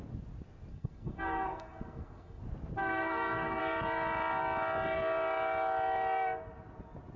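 Locomotive air horn on an EMD GP20C-ECO diesel sounding for a level crossing: a short blast about one and a half seconds in, then a long steady blast of about three and a half seconds. Wind buffets the microphone throughout.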